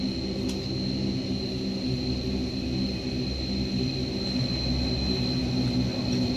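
The two turboprop engines of a Bombardier Q400 running while it taxis, with a steady high whine over a low propeller drone.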